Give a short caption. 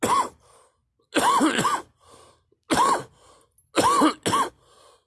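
A person coughing and gagging in a run of about six loud, harsh fits, some with two hacks each, with short quieter breaths in between.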